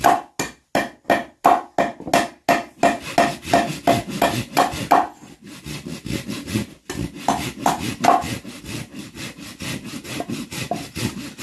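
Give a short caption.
Hand saw cutting wood with rapid back-and-forth strokes, mixed with sharp chops of a machete into wood.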